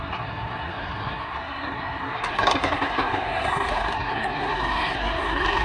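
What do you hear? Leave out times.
The 2.2 kW electric motor of a rebar cutting and bending machine running steadily through its V-belt drive and gearbox.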